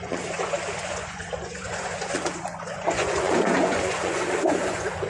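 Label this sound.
sea waves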